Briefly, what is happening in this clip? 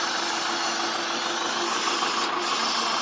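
Farm tractor engines running steadily, with a few short knocks and clanks now and then.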